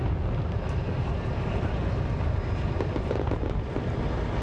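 Aerial fireworks display: a steady low rumble of shell bursts, with a cluster of sharp crackling pops about three seconds in.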